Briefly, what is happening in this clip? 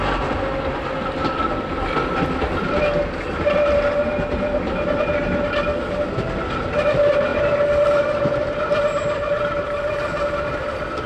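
Classic Bergbahn Lauterbrunnen–Mürren electric railcar running on the metre-gauge track.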